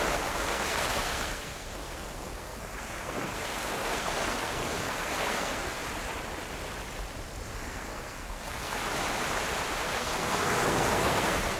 Sanzhi, New Taipei City - The sound of the waves